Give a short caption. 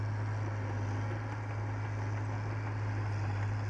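Caterpillar 963 track loader's diesel engine running steadily.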